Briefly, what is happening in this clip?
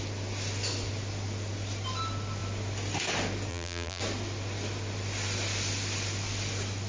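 A few light knocks and clinks as a ceramic plate and food on it are handled on a steel counter.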